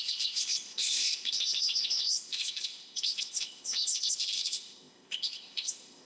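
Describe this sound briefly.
European goldfinch singing.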